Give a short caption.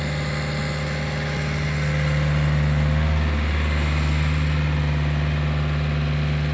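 Hitachi ZX48U mini excavator's diesel engine running steadily under hydraulic load, a low hum that swells and eases as the machine works.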